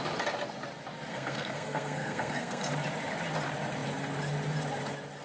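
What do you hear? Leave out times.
Excavator diesel engines running steadily with a low drone.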